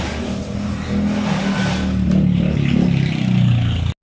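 A motor vehicle's engine running close by as it passes, a low hum that grows louder over the first few seconds and then cuts off abruptly near the end.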